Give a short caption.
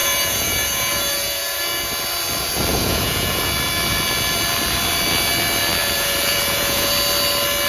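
Electric RC helicopter with Trex 450 mechanics: its brushless motor and main rotor whine at a low steady pitch.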